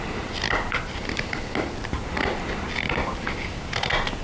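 Carving knife slicing green wood on a spoon blank: a series of short, crisp cuts at an irregular pace as shavings come away.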